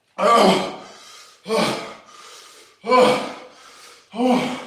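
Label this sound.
man's voice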